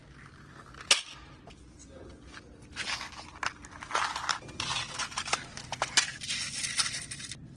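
A sharp snap about a second in. Then several seconds of crackling rustle with many small clicks, as a nylon flag and a small box of tacks are handled; it stops shortly before the end.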